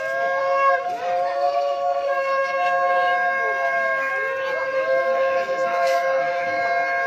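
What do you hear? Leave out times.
Conch shells (shankha) blown in long held blasts for the wedding ritual: one conch sounds steadily, breaks off briefly.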